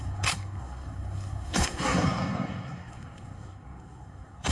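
Gunshots from a firearm, each a sharp report followed by a rolling echo. A fainter crack comes about half a second in, a loud shot a little under two seconds in, and another loud shot near the end.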